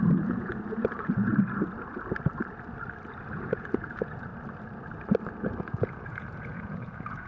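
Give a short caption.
Water noise picked up by a camera held underwater: a continuous muffled, gurgling wash with many small clicks and crackles through it and a faint steady hum underneath.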